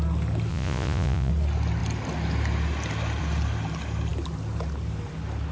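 A steady low rumble with an even hiss over it.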